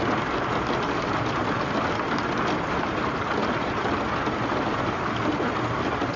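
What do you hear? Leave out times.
Steady rain: an even hiss with faint, scattered ticks of drops, unchanging throughout.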